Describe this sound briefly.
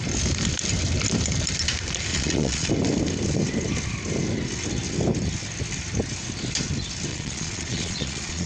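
Steady wind buffeting the microphone, mixed with tyre noise rolling on asphalt while moving along a road.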